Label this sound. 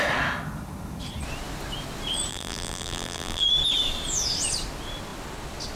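sigh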